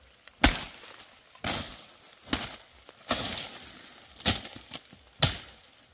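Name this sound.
machete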